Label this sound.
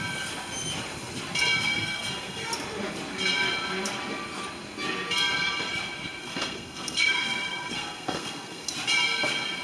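locomotive bell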